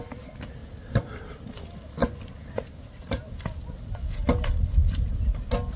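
A series of sharp knocks, roughly one a second and unevenly spaced, with a low rumble building from about halfway through.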